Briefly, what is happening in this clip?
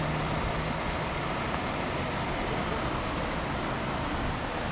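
Traffic on a flooded road: a steady rush of wet tyres and engines from cars and lorries driving through standing water. Now and then a heavy vehicle's low engine hum stands out.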